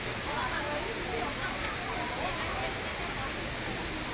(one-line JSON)
{"title": "Pingxi District, New Taipei City - Waterfall", "date": "2012-11-13 14:36:00", "latitude": "25.05", "longitude": "121.79", "altitude": "185", "timezone": "Asia/Taipei"}